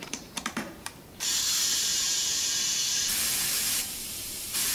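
A few light clicks, then compressed air hissing steadily through a tyre inflator with a dial gauge into a car tyre's valve, inflating the freshly plugged tubeless tyre. The airflow drops off about four seconds in and comes back shortly after.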